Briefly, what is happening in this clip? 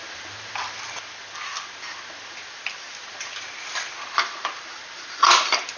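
Scattered light metal clicks and clinks as a metal housing is handled and seated onto the clutch housing of a small outboard motor.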